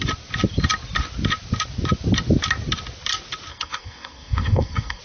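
Light, irregular metallic clicks and ticks, several a second, from a screwdriver working a screw in an aluminium Ford Motorcraft 2100 two-barrel carburetor body, with dull low thuds of the carburetor being handled and one louder knock near the end.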